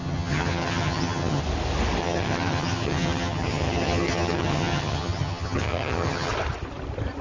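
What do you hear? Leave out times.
Small waves washing onto a sandy shore.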